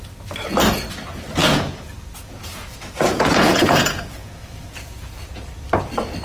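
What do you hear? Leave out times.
Irregular metallic clinks and knocks as a CVT pulley assembly, its belt and the holding tool are handled and set into the aluminium transmission case.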